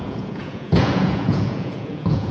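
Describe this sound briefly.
About five sharp thumps and slaps from sambo wrestlers grappling on the mat, each echoing around a large sports hall.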